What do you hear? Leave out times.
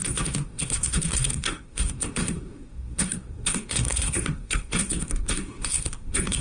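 Typing on a computer keyboard: quick runs of key clicks in bursts.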